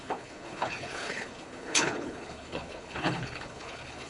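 Handling noise of hand tools on an aluminium-extrusion printer frame: a sharp click at the start, a short scraping rustle around one to two seconds in, and a few light clicks and knocks near three seconds in.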